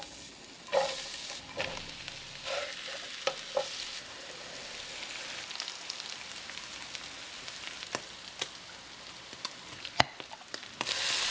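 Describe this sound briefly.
Ground beef frying and sizzling in a nonstick frying pan as it is stirred.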